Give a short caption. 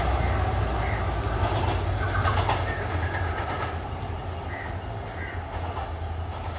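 Sri Lanka Railways Class M11 diesel locomotive running light engine away along the track. Its engine's low drone and the wheel clatter on the rails fade steadily as it draws off.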